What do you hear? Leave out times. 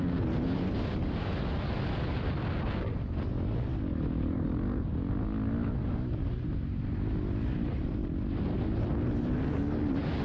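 Motocross bike engines revving up and down over and over as the bikes race, the pitch climbing and dropping with each gear change and throttle.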